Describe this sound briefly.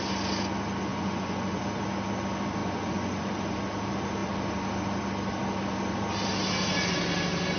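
A two-stroke Detroit Diesel engine runs steadily, driving a large circular sawmill blade through a pine log. The high, hissing noise of the cut comes and goes several times over the engine's drone, and the engine's pitch drops slightly as it takes the load late on.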